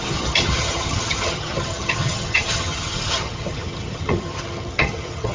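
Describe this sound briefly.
Wooden spatula stirring and tapping against a speckled enamel frying pan as diced onions and freshly added chopped tomatoes fry with a light sizzle.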